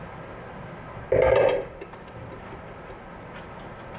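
Brief clatter of a bowl knocking against a stainless steel tray, a quick run of knocks about one and a half seconds in.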